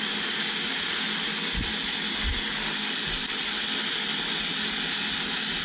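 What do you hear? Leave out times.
Butane soldering iron (LEXIVON LX-770) burning with a steady hiss while it heats a thick copper wire splice.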